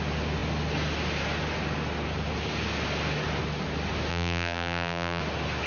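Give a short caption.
Scrap metal recycling line running: conveyors, separators and dust collector make a loud, steady machine noise with a low hum underneath.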